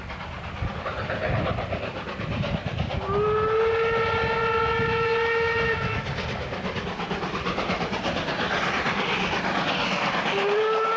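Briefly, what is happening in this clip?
Class 52 steam locomotive working hard at the head of a heavy freight train, growing louder as it approaches.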